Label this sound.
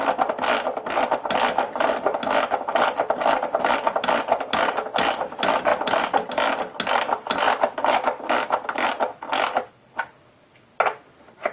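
ratchet wrench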